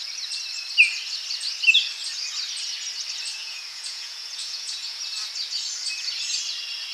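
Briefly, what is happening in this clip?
Dry-forest ambience.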